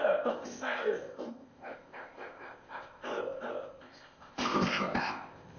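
A man laughing hard in broken bursts, with a louder, rougher burst of laughter near the end.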